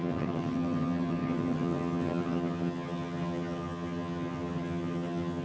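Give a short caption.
A 134-foot catamaran running at speed, heard from its open aft deck: a loud steady drone of its engines and rushing wake, with a strong low hum and a thin high whine.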